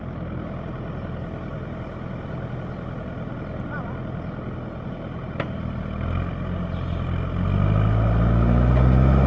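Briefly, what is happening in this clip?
JCB backhoe loader's diesel engine idling steadily, with a couple of sharp knocks.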